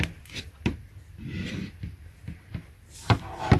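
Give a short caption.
Rustling and scattered soft clicks and knocks of handling noise as a phone rubs close against a child's hair, jumper and bedding.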